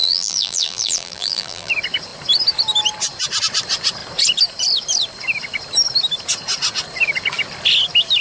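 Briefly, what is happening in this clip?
Forest birdsong: many birds chirping and singing in quick, overlapping rising and falling notes, over a steady high-pitched tone.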